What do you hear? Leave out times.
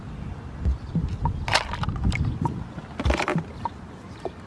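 Toy sea animals of plastic and rubber being rummaged through and knocked against a clear plastic tub: a few scrapes and clatters over a low rumble.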